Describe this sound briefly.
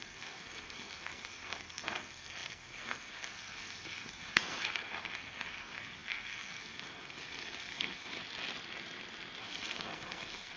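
Oxy-acetylene welding torch flame hissing steadily while butt welding 1/16-inch sheet steel.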